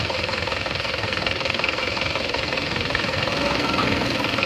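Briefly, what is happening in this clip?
A steady engine drone.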